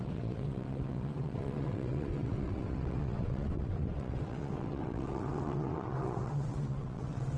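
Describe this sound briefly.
Automatic car wash heard from inside the car: rotating brushes and water spray washing over the windshield and windows, a steady rushing with a low machine hum.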